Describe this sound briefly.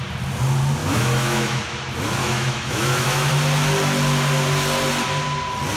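Monster truck's big-block V8 revving hard again and again as it drives the track.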